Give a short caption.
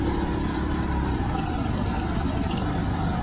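Rental go-kart's small engine running on the track, heard on board, its pitch rising and falling as the kart speeds up and slows through the corners.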